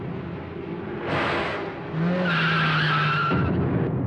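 A car skidding with its tyres screeching for about a second and a half, starting about two seconds in, after a short rushing burst of noise.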